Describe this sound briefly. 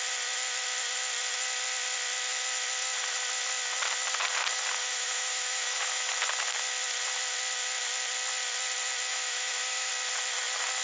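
A steady high whine with several pitches runs throughout, and a few short metallic knocks and clanks of hand tools sound over it.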